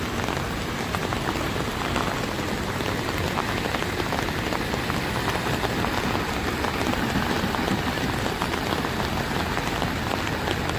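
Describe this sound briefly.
Heavy rain falling steadily on flooded road water.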